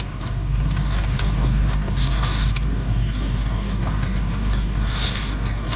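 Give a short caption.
Car engine idling, a steady low hum heard from inside the cabin, with a few short snuffles and mouth clicks from a pug.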